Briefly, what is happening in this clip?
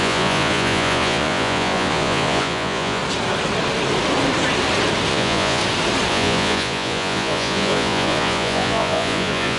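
Steady babble of many people talking at once, with no single voice standing out.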